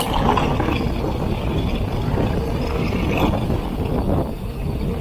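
Giant Trance X 29 mountain bike rolling fast down a packed-dirt trail: steady low rumble of tyres and wind on the microphone, with a couple of short rattles as the bike hits bumps.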